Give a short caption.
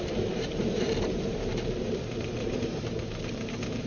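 A Suzuki Samurai's engine running at low revs, heard from inside the cabin as the 4x4 creeps over a rough dirt track, with scattered clicks and rattles from the body and the ground.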